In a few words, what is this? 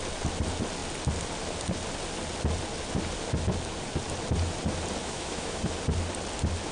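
fireworks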